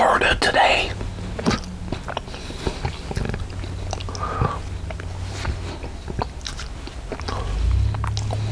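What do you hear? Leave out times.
Close-miked mouth sounds of eating tortellini and sausage soup.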